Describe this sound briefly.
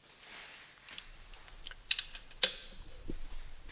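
Click-type inch-pound torque wrench breaking over with sharp metallic clicks as supercharger bolts reach their set torque of 156 inch-pounds.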